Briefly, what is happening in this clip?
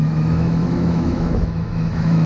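Ski-Doo Skandic SWT 900 ACE snowmobile, a Rotax three-cylinder four-stroke, running steadily under way and heard from the rider's seat, with a held low hum.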